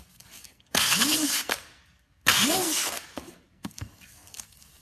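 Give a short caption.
Clear packing tape being pulled off the roll and laid over the seams of a cardboard box.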